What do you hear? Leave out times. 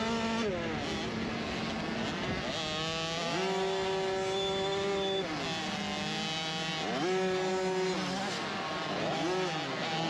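Small two-stroke youth motocross engine heard from an onboard camera on the bike, revving up and down as the rider works the throttle and shifts through the ruts.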